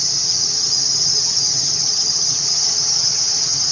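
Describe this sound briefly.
Insects buzzing steadily and high-pitched throughout.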